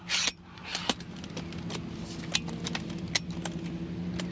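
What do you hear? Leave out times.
A collapsible telescoping ladder being pulled out section by section.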